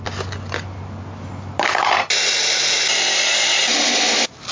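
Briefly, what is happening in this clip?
A few faint clicks.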